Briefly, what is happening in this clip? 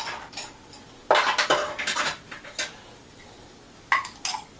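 Small hard items clinking and clattering irregularly as winemaking gear (bung and airlock parts) is picked out and handled.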